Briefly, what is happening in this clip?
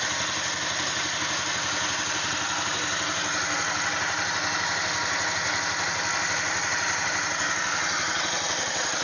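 Small engine of a portable belt-driven cable winch running steadily at an even speed.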